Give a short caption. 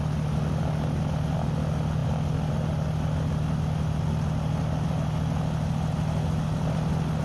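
Dassault Flamant's piston engines running with propellers turning.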